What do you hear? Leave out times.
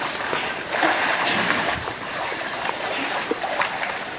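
Water splashing and sloshing as Asian elephants wade and drink in a shallow waterhole.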